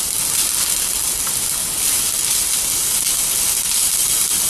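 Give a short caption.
Cabbage, onion and enoki mushrooms sizzling steadily in a cast-iron pan.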